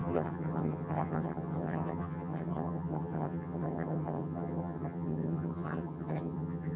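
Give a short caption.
Muffled underwater sound of turbulent water and bubbles, a steady low rumble.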